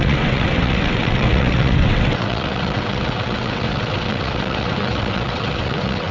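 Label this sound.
fire engine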